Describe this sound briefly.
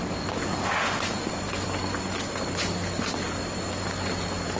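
Footsteps walking on a paved path: a string of light, irregularly spaced steps.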